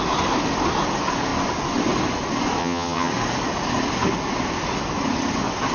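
Rotary goat milking parlour in operation: steady mechanical running noise from the turning platform and the milking machinery.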